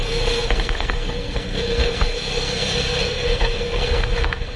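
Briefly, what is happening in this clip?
A motorcycle riding at a steady cruise: its engine running with a steady hum, under the rush of wind and road noise on the bike-mounted microphone.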